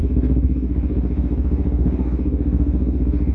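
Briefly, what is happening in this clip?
Kawasaki Ninja 300 parallel-twin engine under way with a passenger, over a steady low rumble of wind and road noise.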